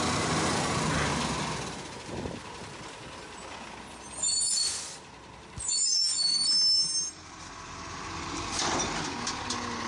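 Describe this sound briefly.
Side-loading garbage truck idling while its hydraulic arm works, the engine revving up and back down as the arm lifts a wheelie bin.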